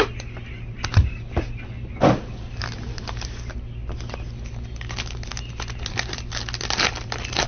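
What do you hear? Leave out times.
Foil wrappers of Panini Prizm baseball card packs crinkling and tearing as packs are opened and the cards handled, in irregular bursts with short pauses. A steady low hum runs underneath.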